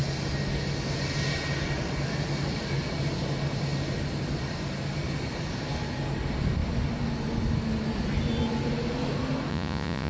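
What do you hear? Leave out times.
Jet engines of a twin-engine widebody airliner at takeoff power during its takeoff roll: a steady rumble with a low hum.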